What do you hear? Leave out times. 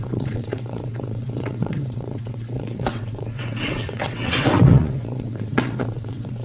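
A cat purring steadily.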